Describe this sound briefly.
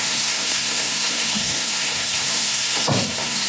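Sliced hotdogs and diced carrots sizzling as they sauté in an aluminium pot. A utensil scrapes and knocks against the pot now and then as they are stirred.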